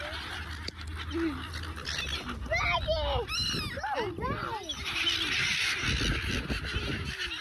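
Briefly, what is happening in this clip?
A flock of silver gulls squawking as they crowd around someone feeding them.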